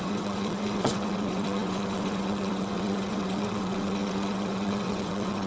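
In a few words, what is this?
machine hum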